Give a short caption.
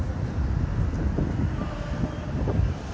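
City street traffic: cars passing and engines running, heard as a steady low rumble.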